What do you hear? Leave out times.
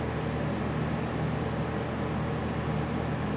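A few sharp metallic clanks.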